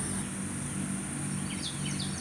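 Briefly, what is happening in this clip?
Outdoor ambience: a steady low mechanical hum.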